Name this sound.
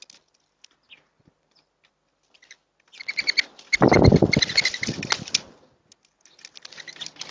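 bird wings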